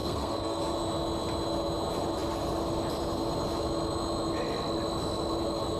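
Biodegradable cast film extrusion line running: a steady machinery drone with a constant high whine over a lower hum.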